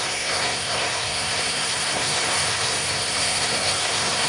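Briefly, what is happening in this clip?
Airbrush spraying paint with a steady hiss.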